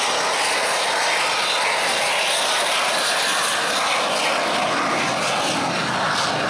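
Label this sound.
jet engine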